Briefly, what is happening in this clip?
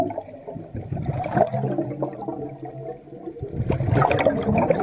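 Scuba diver breathing underwater through a regulator.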